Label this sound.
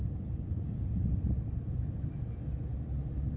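boat engine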